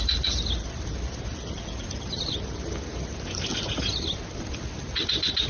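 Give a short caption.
A steady high-pitched insect drone, pulsing rapidly.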